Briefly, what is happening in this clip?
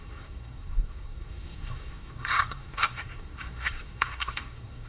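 Gloved hands handling small parts: a scattered run of short rustles and light clicks.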